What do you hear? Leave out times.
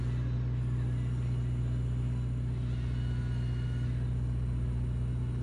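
Fishing boat's engine running steadily with a low hum.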